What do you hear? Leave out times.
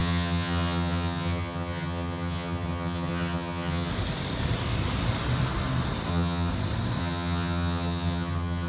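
Wind rumbling and buffeting on the microphone.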